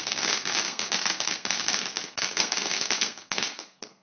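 Ground firework spraying sparks with a dense, rapid crackling that thins out and fades away about three and a half seconds in, as the firework burns out.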